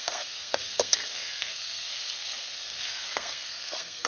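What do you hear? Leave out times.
Sliced pork sizzling as it fries in a steel wok, with a metal spatula scraping and clicking against the pan at irregular moments.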